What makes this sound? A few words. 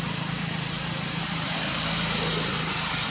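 engine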